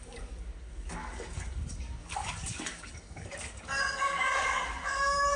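A rooster crowing: one long call starting about two-thirds of the way in, held to the end. Before it, faint water noises.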